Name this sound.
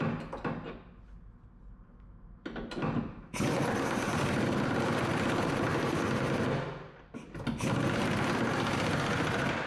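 air tool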